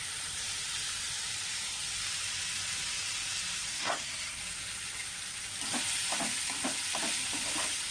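Rice frying in oil in a metal kadhai, with a steady sizzle. There is one sharp clink about four seconds in, and from about six seconds a metal spoon scrapes and clinks against the pan as the rice is stirred.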